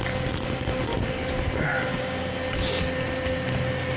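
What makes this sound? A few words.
hum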